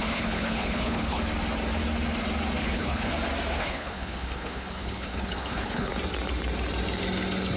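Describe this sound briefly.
1997 Daihatsu Hijet S110P kei truck's 660 cc three-cylinder engine idling steadily.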